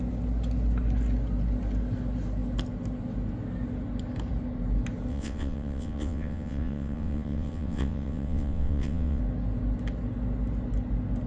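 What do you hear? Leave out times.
Small clicks and light taps of metal tweezers and fingertips working an iPhone XR logic board into its housing, over a steady low hum.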